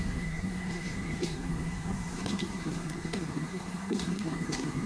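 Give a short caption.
Steady low room hum with a faint high whine, broken by scattered light clicks and knocks from handling at the bench.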